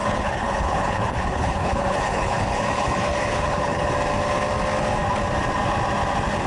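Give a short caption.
Kawasaki Zephyr's air-cooled inline-four engine running under way, its pitch rising and falling gently as the throttle changes through the bends, over a steady rush of wind and road noise.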